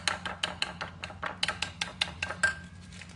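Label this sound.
spoon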